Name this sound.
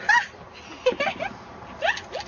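balloon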